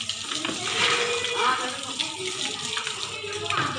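Water spraying from a garden hose onto buffaloes as they are washed down, a steady rush and splash of water.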